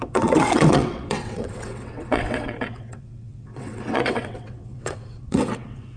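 Handling sounds at a stopped sewing machine: a few sharp clicks and knocks, the loudest about a second in, as the sewn lace cup is pulled out from under the presser foot, with softer taps and rustles of the lace after. A faint steady low hum runs under them.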